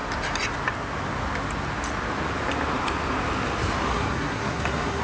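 Steady road traffic noise from passing cars, with a few light clinks of metal spoons and forks on ceramic plates.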